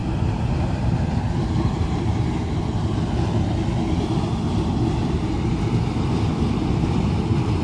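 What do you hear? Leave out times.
Steady rush of water pouring out of an outlet into a concrete irrigation channel, churning white at the inflow.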